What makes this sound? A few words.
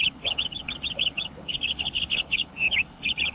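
baby bird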